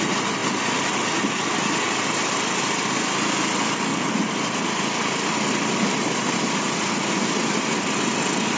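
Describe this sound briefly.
A small engine running steadily, with a thin steady whine, over a constant rushing noise.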